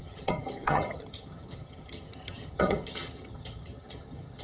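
Sauce-coated chicken pieces being stirred in a skillet, with wet squishing and three knocks of the utensil against the pan, which rings briefly: about half a second in, about a second in, and near three seconds.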